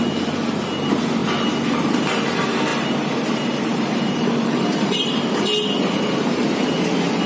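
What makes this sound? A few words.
road roller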